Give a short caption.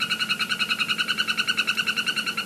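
A male golden poison frog (Phyllobates terribilis) calling: a rapid trill of clicky pulses, first in a few short broken runs.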